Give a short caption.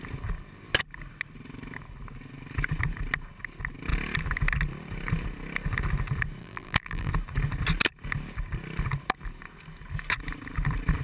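Enduro dirt bike engine running on a rough trail, the throttle opening and closing in short, uneven surges, with the bike's bumps and rattles and a few sharp knocks.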